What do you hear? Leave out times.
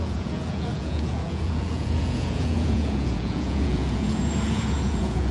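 City street traffic: a steady low engine rumble from road vehicles.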